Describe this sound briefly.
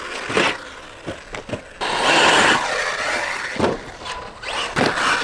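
Radio-controlled off-road buggy running on a dirt track: its tyres scrabble over dirt and gravel in swelling runs, broken by repeated sharp knocks from hard landings and crashes.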